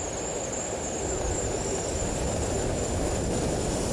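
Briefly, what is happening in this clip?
Bush ambience at dusk.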